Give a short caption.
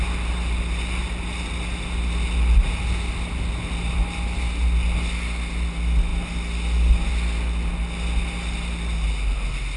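Outboard motor of an inflatable boat running steadily, with wind rumbling on the microphone and the hull knocking on the waves now and then.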